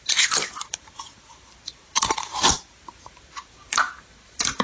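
Thick, glossy lotion-and-foaming-soap slime being squished and folded by hand, giving wet, sticky squelches and pops in a few short, irregular bursts.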